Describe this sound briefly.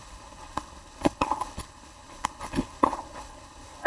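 Tennis rally on a clay court.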